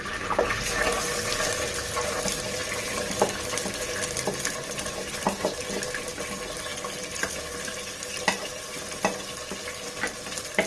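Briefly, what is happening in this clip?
Chopped tomatoes, green chillies and onions sizzling as they go into hot ghee in a clay pot.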